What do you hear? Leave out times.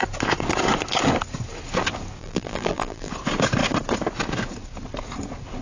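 Hands working wiring under a dashboard.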